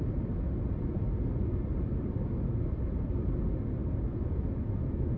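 Steady road and wind noise inside a moving car's cabin at driving speed, a dense low rumble with no distinct events.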